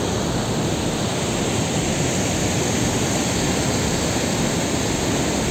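Waterfall rushing: a steady, loud noise of falling water.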